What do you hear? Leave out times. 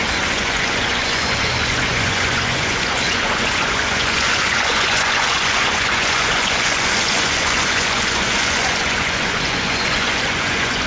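Shallow spring-fed river running over a stony bed, with water spilling over the rim of a round spring well.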